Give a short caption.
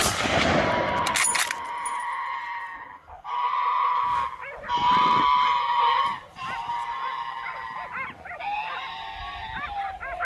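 Hunting dogs baying and yelping on the chase.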